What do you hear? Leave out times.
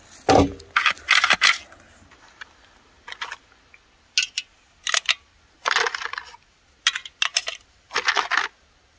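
Scattered metallic clicks and short rattles of cartridges being pressed one by one into a PPS43C pistol's magazine while the gun is handled, with a couple of heavier knocks.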